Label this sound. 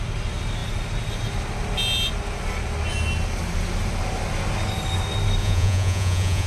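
truck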